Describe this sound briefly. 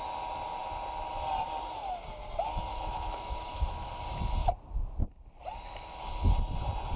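Power drill running in three spells while drilling a hole, a steady high whine.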